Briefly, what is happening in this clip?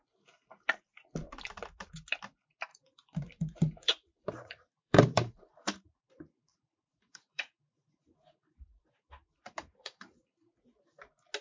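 Lightbox letter sign being handled and its plastic letter tiles changed.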